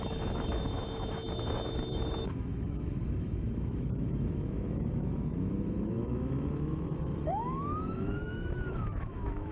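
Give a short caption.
Sport motorcycle engine heard from the rider's own bike, its revs rising and falling again and again through the gears over wind and road noise.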